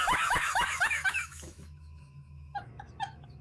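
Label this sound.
laughter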